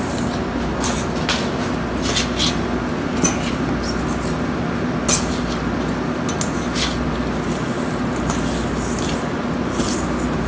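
Metal fork scraping and tapping against a stainless steel mixing bowl as cookie dough is mashed together, in irregular soft scrapes and clicks with a few sharper taps. A steady low hum runs underneath.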